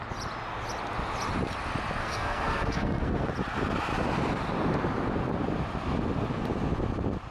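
A car passing on the road, its tyre and engine noise swelling to a peak around the middle and then fading, with wind buffeting the microphone.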